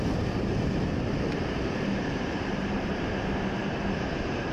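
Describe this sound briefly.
W7 series Shinkansen train pulling into a station platform and slowing.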